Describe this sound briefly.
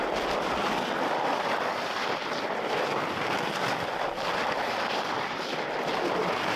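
Wide studded fat-bike tyres rolling over packed snow: a steady crunching, crackling noise.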